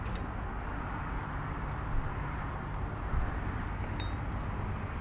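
Open-air market background noise: a steady low rumble with a general haze of sound, broken by two brief louder bumps about two and three and a half seconds in.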